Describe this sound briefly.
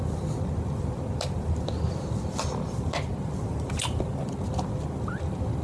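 Hands and fingers knocking together while signing, making four short sharp clicks over a low steady room hum; the third click is the loudest.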